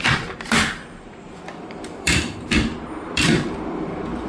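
Handling noise on a monitor's plastic back casing: about five sharp clicks and knocks, spaced irregularly.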